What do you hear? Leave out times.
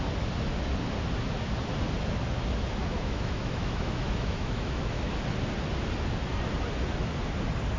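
Large waterfall plunging into its pool, heard close up as a loud, steady rushing.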